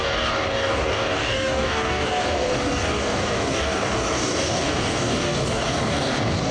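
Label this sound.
jet airliner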